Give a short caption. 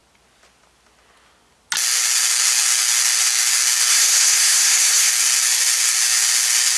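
Tesla coil firing.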